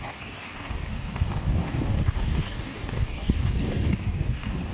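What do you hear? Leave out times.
Wind rumbling and buffeting on the microphone of a camera riding on a mountain bike as it rolls down a dirt singletrack, rising and falling with speed, with the tyres crunching over dirt and occasional clicks and knocks from bumps in the trail.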